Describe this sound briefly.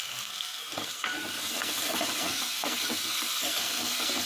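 Chopped tomatoes and shallots frying in oil in a metal pot, sizzling.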